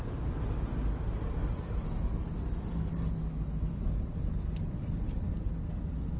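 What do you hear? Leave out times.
1962 Chevrolet stepside pickup under way, heard from inside the cab: a steady engine drone with road noise.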